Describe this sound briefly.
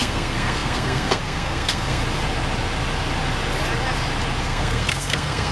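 Cabin sound of a 2002 MCI D4000 coach bus underway: a steady diesel engine drone with road noise.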